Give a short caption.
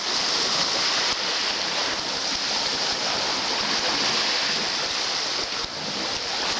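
Black Sea water washing over a stony shore: a steady hiss of surf that swells and eases a little from moment to moment.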